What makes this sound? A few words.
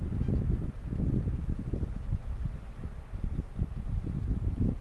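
wind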